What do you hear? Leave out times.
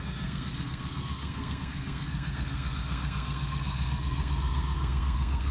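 Two diesel locomotives of different sizes running as they pull slowly past, a deep steady engine rumble that grows louder as they come close.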